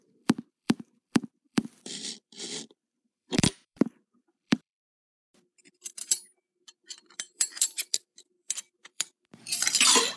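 A run of evenly spaced sharp clicks, about three a second, then two short scrapes and one hard knock. Scattered light clinks follow and build to a loud jangling rattle of a chain near the end.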